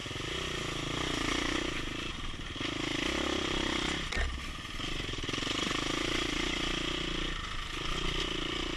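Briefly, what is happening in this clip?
Dirt bike engine under way.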